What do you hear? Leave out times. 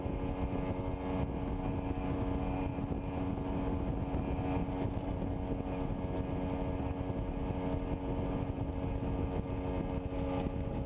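KTM RC200's single-cylinder engine running at a steady cruise.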